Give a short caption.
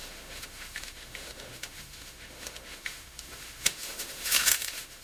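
Irregular clicks, scrapes and rustling of hand work on the starter's upper mounting bolt in the engine bay.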